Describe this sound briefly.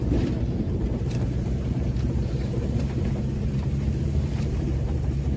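Car driving along a dirt track, heard from inside the cabin: a steady low engine and road rumble.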